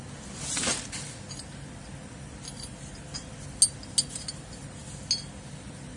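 Metal rings clinking against each other in the hand: a soft handling rub about half a second in, then a few sharp, ringing clinks around the middle.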